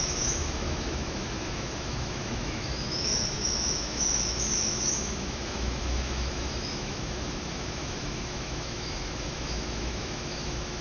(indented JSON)
{
  "title": "Ibagué, Tolima, Colombia - Bat?",
  "date": "2013-09-03 04:11:00",
  "description": "bat y a room",
  "latitude": "4.43",
  "longitude": "-75.22",
  "altitude": "1162",
  "timezone": "America/Bogota"
}